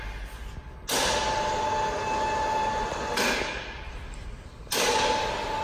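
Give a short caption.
Volz FUS 33 toolroom milling machine's spindle motor switched on and off at the control panel.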